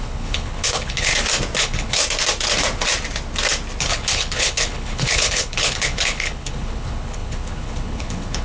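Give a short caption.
Fast, dense clicking and clacking of a 3x3 speedcube's layers being turned, in rapid runs broken by short pauses.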